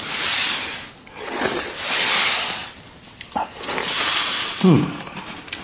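A man slurping hot food off his chopsticks: three long slurps, then a short falling hum about four and a half seconds in.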